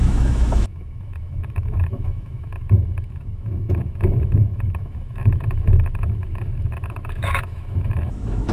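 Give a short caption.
Mitsubishi L300 Delica van crawling over a rough 4WD track, its engine running low and slow under wind noise on the microphone.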